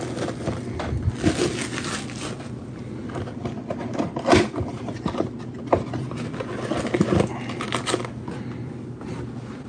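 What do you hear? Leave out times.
Hands tearing the plastic wrap off a 2020 Bowman Chrome trading-card box and opening the cardboard box to pull out its packs: on-and-off crinkling and tearing.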